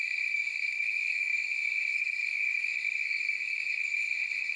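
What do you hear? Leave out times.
A chorus of crickets chirping, a dense, unbroken trill on one steady high note.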